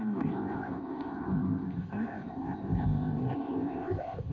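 Lions growling over a kill as they feed: two long, drawn-out moaning growls, each bending upward at its end, over a low rumble.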